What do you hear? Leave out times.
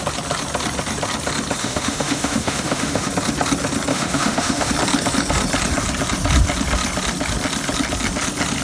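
Antique toy vertical live-steam engines, three Schoenner and a Carette, running together. Their pistons and flywheels make a fast, even clatter, with a hiss of escaping steam. A few short low thumps come and go.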